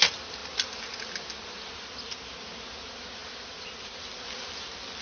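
Honey bees buzzing steadily on the frames of an open hive. A sharp click about a quarter second in and a few lighter clicks over the next two seconds come from handling the plastic feed bag laid over the frames.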